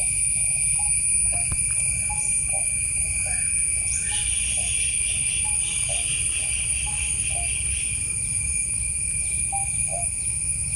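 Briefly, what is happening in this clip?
Steady chorus of insects, several continuous high-pitched drones at different pitches, with short chirps repeating throughout.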